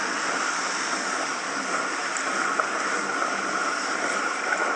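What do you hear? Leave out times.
Wind rushing over the microphone and road noise from a bicycle ride.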